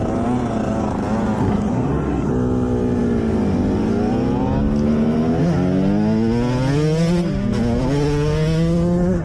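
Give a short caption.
KTM 125 EXC two-stroke single-cylinder engine revving hard while riding.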